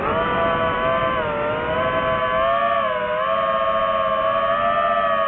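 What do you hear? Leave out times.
DJI FPV drone's motors and propellers whining, the pitch rising and falling as the throttle changes.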